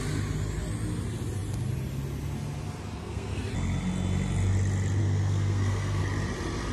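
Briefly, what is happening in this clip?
Farm tractors' diesel engines running as they drive past one after another, a steady low engine note that swells and eases as each tractor passes.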